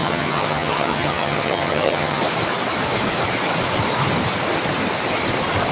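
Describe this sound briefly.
Shallow mountain stream rushing over and between boulders: a steady, unbroken rush of water.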